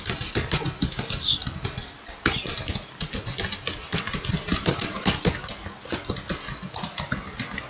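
Computer keyboard typing: irregular keystroke clicks, several a second, as a line of text is typed, with a brief pause about one and a half seconds in.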